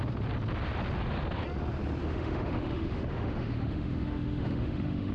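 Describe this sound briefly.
KTM supermoto motorcycle engine running under way, with wind rushing over the microphone.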